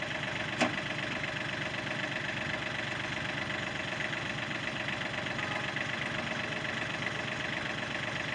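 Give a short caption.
Kubota L35 tractor's diesel engine running steadily.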